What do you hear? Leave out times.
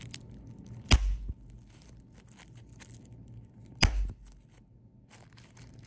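Large-cell plastic bubble wrap popped one bubble at a time between the fingers.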